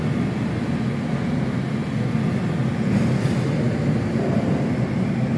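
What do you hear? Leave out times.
Steady low room hum in a buffet hall.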